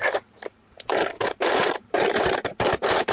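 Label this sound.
sewing machine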